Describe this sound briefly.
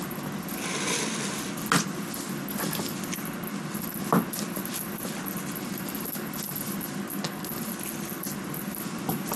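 Scattered light clicks, taps and brief rustles as cats bat and pounce at a feather cat-teaser wand on a towel-lined plastic tray, with a faint high-pitched whine under them.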